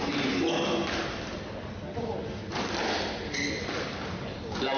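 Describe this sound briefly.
Squash rally: repeated sharp hits of the ball against rackets and the walls, with the players' footwork on the court floor, ringing in a large hall, over a murmur of voices.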